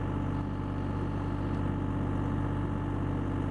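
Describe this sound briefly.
Takeuchi compact excavator's diesel engine running, uneven as the machine works.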